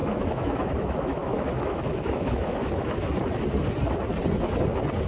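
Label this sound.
motorcycle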